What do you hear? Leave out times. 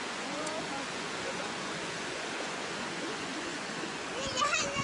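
Shallow rocky river running over stones, a steady rush of water.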